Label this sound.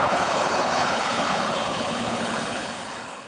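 train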